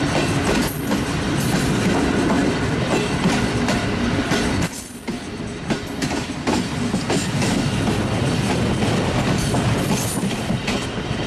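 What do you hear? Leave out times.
Passenger coach wheels running over the rails, heard from the open doorway of a moving express train: a steady rumble and clatter with clicks from the rail joints.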